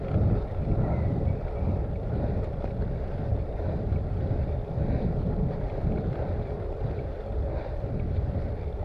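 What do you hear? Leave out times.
Wind buffeting the microphone of a handlebar-mounted camera on a moving bicycle: a gusty low rumble, with a faint steady hum underneath.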